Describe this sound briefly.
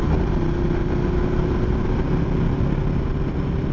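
Adventure motorcycle running while being ridden, a steady engine note over a dense low rumble.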